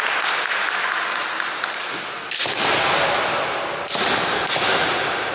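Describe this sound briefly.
Kendo bout in a large hall: a quick run of faint clacks.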